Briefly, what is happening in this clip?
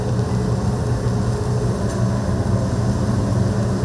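Commercial kitchen noise: a loud, steady low hum of kitchen equipment.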